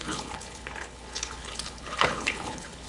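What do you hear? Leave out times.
Wooden spatula stirring thick, sticky sweet pongal of mashed rice, jaggery syrup and ghee in a pressure cooker pot. It makes irregular wet squelches and scrapes against the pot.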